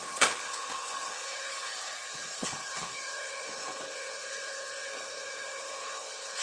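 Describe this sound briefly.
Small hairdryer motor and fan, run off a 9-volt battery, spinning in a cardboard-tube duct: a steady whirring whine with hiss. A few sharp knocks come over it.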